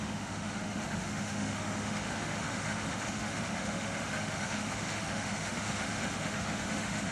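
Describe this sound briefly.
Combine harvester at work in a grain field, its engine and threshing machinery making a steady heavy drone with a deep hum underneath, joined by the engine of the tractor running alongside.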